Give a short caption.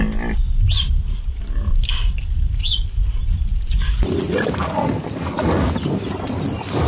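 Wild boar calling repeatedly: a long run of loud, high squeals that waver and glide in pitch, mixed with lower calls.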